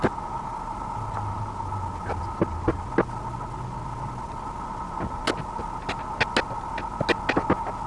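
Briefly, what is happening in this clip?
Scattered light clicks and taps of fingers and cells against the plastic cell holders of an e-bike battery pack being laid out by hand.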